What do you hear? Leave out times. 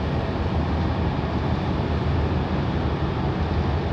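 A ship's diesel engine running at a steady pitch, a constant low hum under a steady rush of water and wind noise.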